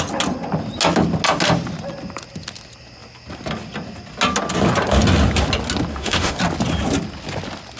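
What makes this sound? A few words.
tailgate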